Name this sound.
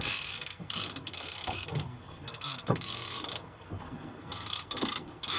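fishing reel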